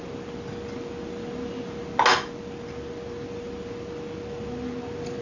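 A steady faint hum on one tone throughout, with one short loud crunch of a bite into food about two seconds in.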